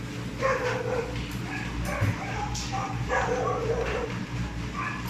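Dog whining and yipping, several short pitched cries with the longest lasting about a second.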